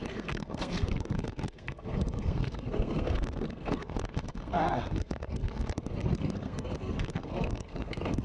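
Wind rumbling on the microphone over the rolling noise of a bicycle slowly climbing a steep road, with scattered knocks and bumps.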